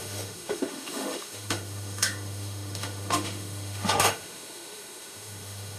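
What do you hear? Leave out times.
Wooden spoon stirring a thick tomato-and-potato masala as it fries in an aluminium pot, scraping and knocking against the pot's side.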